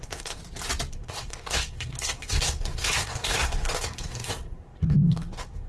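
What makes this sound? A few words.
trading cards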